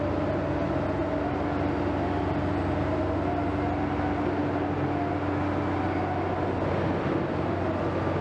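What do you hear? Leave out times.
Heavy construction machinery, crawler crane and piling rigs, running: a loud, continuous engine and hydraulic drone with a steady low hum and no distinct strikes.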